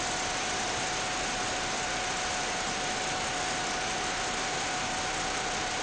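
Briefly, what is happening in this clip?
Loud, steady hiss with constant high whining tones over it, unchanging and with no distinct events.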